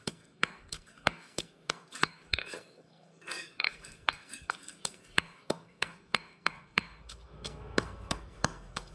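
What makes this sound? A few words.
mortar and pestle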